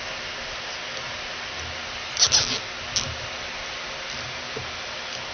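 Plastic zip ties being worked through their locks on a stainless steel strainer: a short run of quick ratcheting clicks about two and a half seconds in, then a few single clicks.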